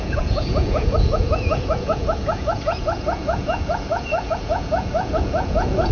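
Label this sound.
animal call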